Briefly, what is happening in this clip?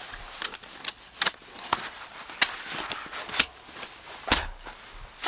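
Fury Gravity folding camp stools being pulled out of nylon drawstring sacks and opened: the fabric rustles and the metal frames click and knock sharply as the legs spread.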